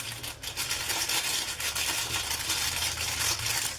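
Foil seasoning sachets crinkling continuously as they are squeezed and shaken empty over instant noodle cups, a dense crackle of many small ticks.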